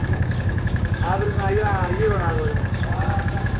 Patmos, Skala, Griechenland - Seitengasse
Sonntag nachmittag, es ist heiss.
Juni 2002
Skala, Greece, 1 June 2002